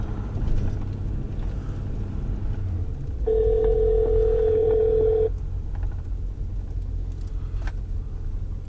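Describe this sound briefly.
Truck cab while driving: steady low engine and road rumble.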